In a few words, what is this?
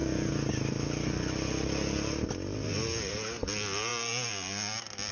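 dirt bike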